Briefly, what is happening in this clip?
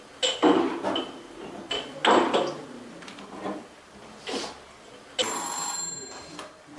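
Kitchen cupboard doors and items knocking and clattering as they are taken out and set on the counter.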